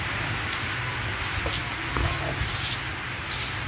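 Straw brooms sweeping leaves across paving stones: regular high swishes, about two strokes a second, over a steady low rumble.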